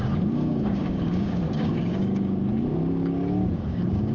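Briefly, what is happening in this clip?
Formula Offroad 4x4 competition car's engine heard from inside the cockpit, revving hard and falling back again and again as the car climbs the hill-climb track.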